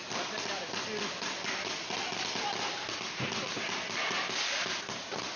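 Several paintball guns firing in quick, uneven succession: sharp pops, a few every second, with shots from different guns overlapping.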